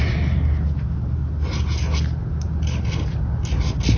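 Pen writing on notebook paper: faint, short scratching strokes coming one after another.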